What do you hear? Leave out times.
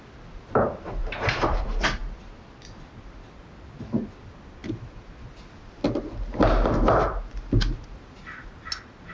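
Chef's knife slicing through a rolled log of puff pastry dough and knocking on a wooden cutting board.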